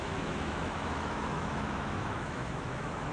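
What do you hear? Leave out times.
Road traffic on a wet street: tyres hissing on the wet tarmac as vehicles pass.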